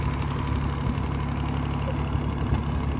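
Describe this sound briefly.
Tractor engine idling steadily.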